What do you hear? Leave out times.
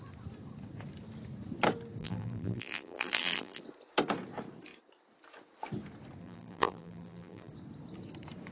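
Hand work on an ignition coil of a 2011 Lincoln MKZ Hybrid engine: scattered plastic clicks and knocks as the coil and its connector are handled.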